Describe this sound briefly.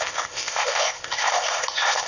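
Hands crushing and crumbling a chunk of dry sand-cement, an irregular gritty crunching and crackling as grains and pieces break off into a bowl of water.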